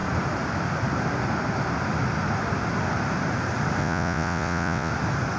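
Muddy floodwater rushing fast over rocks, a steady unbroken noise.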